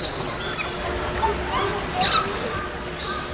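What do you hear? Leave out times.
Small birds chirping in short, high, arching calls.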